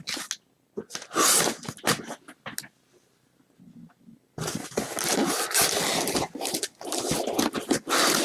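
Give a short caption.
Hands opening a sealed box of trading cards: plastic wrap crinkling and tearing and cardboard scraping, in two longer stretches with scattered taps and clicks between.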